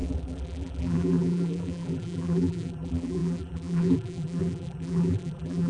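Engine of a specially prepared off-road 4x4 revving hard under load as it climbs a dirt obstacle: it rises sharply about a second in, then surges up and down about twice a second.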